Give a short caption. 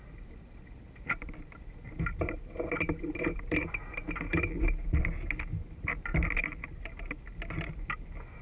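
Underwater gear noise heard through a speargun-mounted camera housing.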